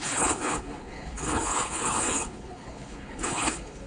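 A person slurping thick udon noodles: three slurps, a short one, a longer one lasting about a second, and a short one near the end.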